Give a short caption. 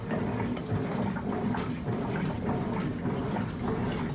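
Electrolux LM08A top-loading washing machine agitating a load of clothes in water: steady churning and sloshing over a low hum, with many small ticks.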